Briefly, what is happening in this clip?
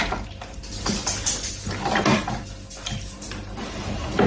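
Metal spoon scraping and clinking against a plastic tub and an air fryer basket as pineapple chunks are spooned in and stirred through chicken: a string of irregular clinks and knocks, some sharper than others.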